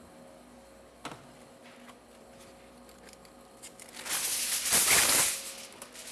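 Aluminium foil being handled to cover a baking dish: a loud crinkling rustle a little under four and a half seconds in, then scattered crackles as the sheet is pressed over the dish.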